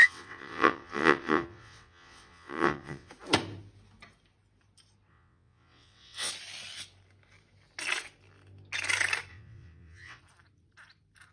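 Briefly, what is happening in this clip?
Rubber balloons squeaking as they are rubbed and squeezed.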